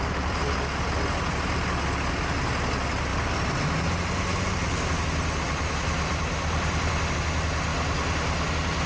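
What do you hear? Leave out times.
Heavy diesel vehicles idling in a steady low rumble over road noise.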